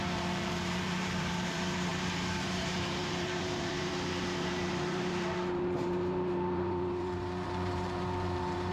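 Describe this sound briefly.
1953 Detroit Diesel two-stroke power unit running steadily, driving an old Corley sawmill's belts and circular saw.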